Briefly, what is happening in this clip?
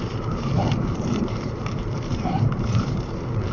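Steady road and tyre noise inside a Tesla Model S cabin at highway speed in the rain, with raindrops ticking irregularly on the windshield.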